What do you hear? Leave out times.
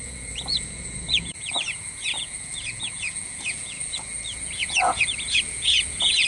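Newly hatched chicks peeping, many short, rapid, falling cheeps one after another, with a few lower clucks from a hen among them. A steady high-pitched whine runs underneath.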